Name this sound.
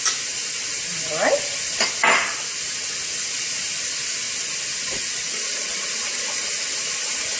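frying pan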